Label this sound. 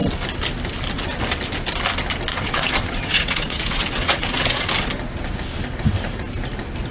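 plastic bag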